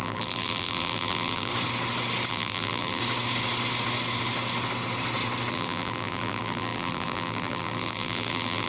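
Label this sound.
lathe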